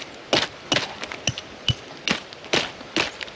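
Knife blade striking a persimmon-wood baton in a run of about ten sharp, woody knocks, roughly two or three a second.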